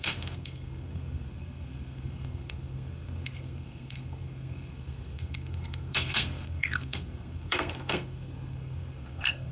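Scattered sharp clicks and taps of lipstick tubes and caps being handled with long fingernails, one loud click just after the start and a cluster about five and a half to seven and a half seconds in, over a faint low hum.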